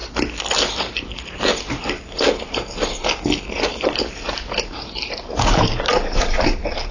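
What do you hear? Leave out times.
Close-miked biting and chewing of a McDonald's sandwich.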